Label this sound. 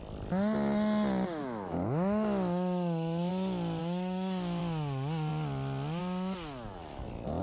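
chainsaw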